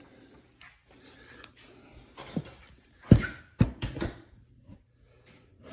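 Knocks and clunks of a bicycle seat post and saddle being handled and fitted onto an electric trike: a few sharp knocks in the middle, the loudest just before three and a half seconds in.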